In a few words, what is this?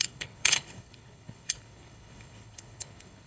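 metal clicks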